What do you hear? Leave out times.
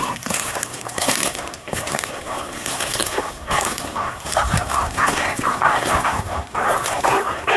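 A German shepherd panting close by, over a run of short crackles and clicks like footsteps breaking dry twigs and conifer brash.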